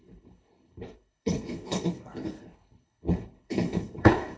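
Crescent wrench working the toilet's water supply-line nut loose under the tank: irregular metal clinks and scrapes in several short bursts.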